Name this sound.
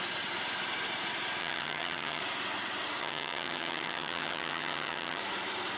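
lawn tractor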